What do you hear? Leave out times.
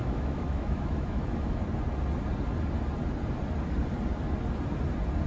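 Steady cabin noise of a Mercedes-Benz Travego coach cruising on a highway: a low drone of engine and road noise from the driver's position.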